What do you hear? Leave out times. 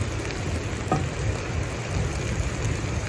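Chicken pieces sizzling steadily as they fry in a skillet on a wood-burning camp stove, with scattered pops and crackles.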